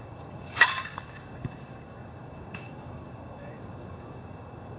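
A softball bat hitting a pitched softball: one sharp, loud crack about half a second in with a brief ring after it, and a smaller knock just under a second later.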